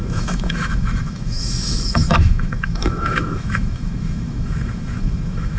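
Small knocks and scrapes of a paintbrush and palette being handled on a painting table, with one sharp knock about two seconds in, over a low steady hum.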